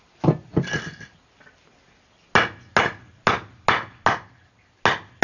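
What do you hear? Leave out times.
Hammer blows on thin steel rods laid across a wooden plank: sharp strikes in quick runs of two to four with short pauses between runs, each with a faint metallic ring.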